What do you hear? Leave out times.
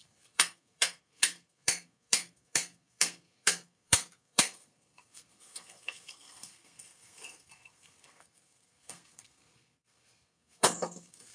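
Hammer striking a steel chisel on rock, about a dozen quick, evenly spaced metallic blows, to break up rock met in the trench.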